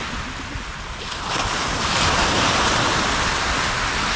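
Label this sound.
ocean surf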